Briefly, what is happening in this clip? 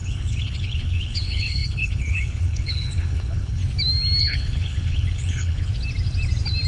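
Wild birds calling across a lake: many short, repeated chirps and quick trills from several birds, over a steady low rumble.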